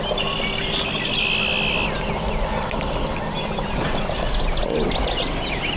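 Songbirds chirping and singing around the lake, with one bird's buzzy trill held for about a second and a half near the start. A single sharp click about two and a half seconds in.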